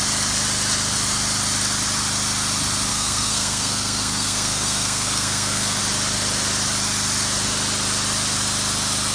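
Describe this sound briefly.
Generac 2500 PSI pressure washer's 6-horsepower gas engine running steadily, with the high-pressure jet from the wand hissing against concrete.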